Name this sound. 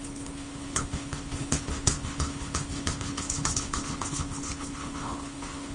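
pen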